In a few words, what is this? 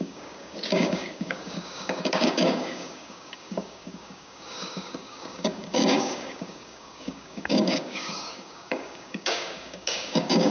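chisel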